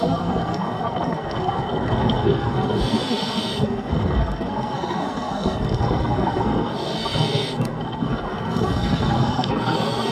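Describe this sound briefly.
Scuba diver breathing through a regulator underwater.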